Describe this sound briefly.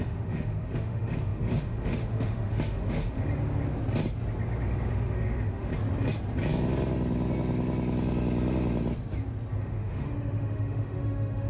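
Heavy diesel dump truck heard from inside the cab on a rough dirt road: the engine runs steadily while the cab and body rattle and clatter over the ruts.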